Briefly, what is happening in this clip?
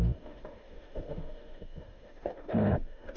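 Underwater sound picked up through a camera's waterproof housing: a muffled rumble of moving water with a faint steady hum. Irregular sharp clicks and knocks, several of them loud, come in scattered clusters.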